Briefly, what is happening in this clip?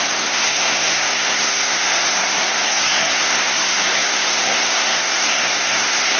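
Waterfall pouring from a cliff into a plunge pool.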